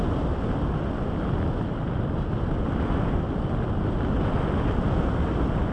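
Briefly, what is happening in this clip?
Wind rushing over the microphone of a small camera riding on a gliding RC sailplane.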